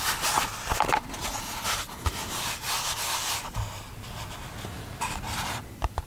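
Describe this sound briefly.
Quick, irregular tapping on plastic, with stretches of scratching on it.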